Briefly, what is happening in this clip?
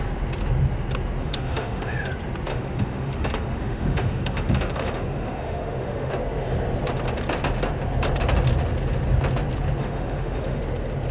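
A large wedge tornado's low, continuous roar, with many brief crackles over it.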